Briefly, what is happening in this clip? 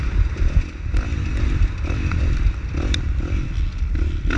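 A 450cc four-stroke motocross bike's engine being ridden, its revs climbing and falling again and again with throttle and gear changes, over a heavy low rumble.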